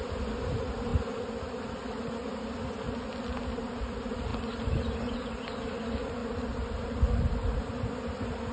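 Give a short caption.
Honeybees buzzing in a steady drone as they fly around and crowd the hive entrance.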